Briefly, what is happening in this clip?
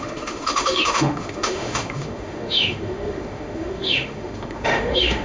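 Wire whisk beating eggs in a glass bowl.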